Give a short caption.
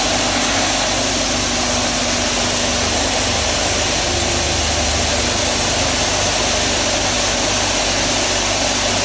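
Steady roaring rush of an industrial vacuum drawing catalyst pellets up a suction hose from a robot's nozzle.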